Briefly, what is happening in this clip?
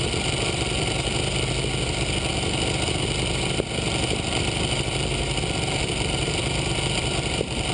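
Ducati Hypermotard 1100's air-cooled L-twin engine running at idle, heard close up from a camera mounted on the bike's belly.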